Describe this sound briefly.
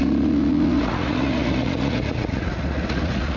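GPX FSE300R motorcycle engine, running on an ARacer Mini5 aftermarket ECU whose tune is still being tweaked, revving up and down through the gears as the bike is ridden.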